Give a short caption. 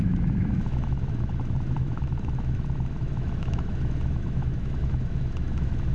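Helicopter in flight, its rotor and engine making a loud, steady drone heard from inside the cabin.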